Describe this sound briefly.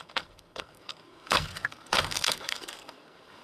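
Dry wood snapping and cracking as firewood is broken up by hand: a handful of sharp, separate cracks.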